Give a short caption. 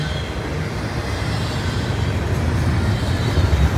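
Double-stack intermodal freight train rolling past.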